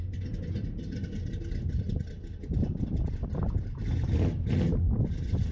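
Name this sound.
pickup truck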